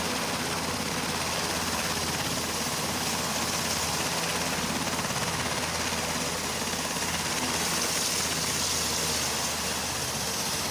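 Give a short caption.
Sikorsky S-92 helicopter on the ground with its main rotor turning and its twin turboshaft engines running: a loud, steady rotor beat with turbine noise above it.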